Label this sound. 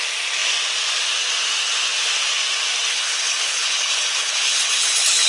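angle grinder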